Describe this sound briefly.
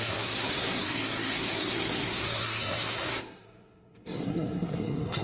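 Impact wrench hammering a nut onto a trailer axle's U-bolt, forced on over damaged threads.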